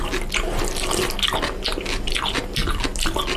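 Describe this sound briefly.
Close-miked eating of mutton paya (goat trotter curry) with rice: continuous wet chewing and biting, full of irregular sharp smacks and clicks.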